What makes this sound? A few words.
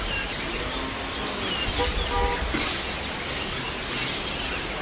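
cow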